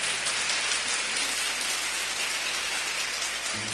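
Audience applauding, a dense patter of claps; near the end an acoustic guitar starts to ring again.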